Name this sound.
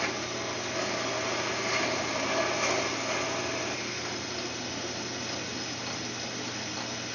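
drill press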